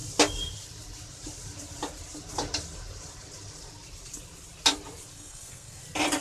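Chicken gizzard pieces frying in masala in a metal kadai: a steady sizzle, with a metal spoon scraping and clinking against the pan about five times as they are stirred while the masala dries out.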